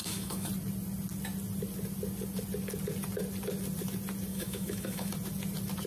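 Onion powder being shaken from its container into a pot of tomato sauce: a run of light, quick ticks, about four or five a second, over a steady low hum, with one sharper click near the start.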